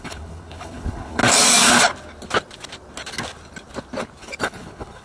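Ryobi chop saw blade cutting briefly into a metal tube: a short burst about one and a half seconds in, lasting about half a second and cutting off sharply. Light clicks and knocks of the tube and the saw's clamp being handled follow.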